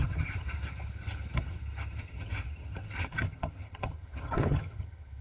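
Arctic Cat 1000 ATV engine running while it wades through a stream, with water splashing in several loud surges. The splashing dies away near the end, leaving the engine's low drone.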